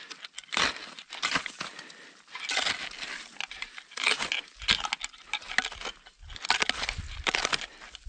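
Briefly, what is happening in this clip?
Irregular crunching and scraping in snow with rustling of clothing and gear, from a climber moving on a steep snow slope.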